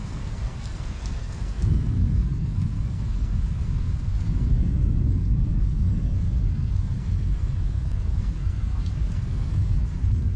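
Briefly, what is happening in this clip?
Heavy rain falling steadily, with thunder rumbling in the background.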